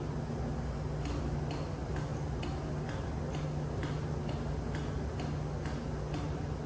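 Steady low hum of ship's engine-room machinery, with light regular ticks about twice a second over it.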